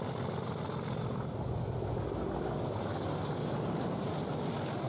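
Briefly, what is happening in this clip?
Class 37 diesel locomotives' English Electric V12 engines growling under power as the train approaches and passes.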